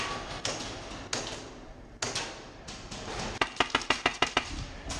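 Airsoft gun firing a rapid burst of about nine shots in a second, a little past the middle, after four single sharp cracks, each with a short echo.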